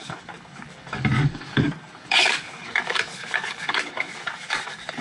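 A fixed-blade knife scraping as it is slid into its hard plastic sheath, then a run of short sharp clicks, the sharpest near the end, as it snaps into place.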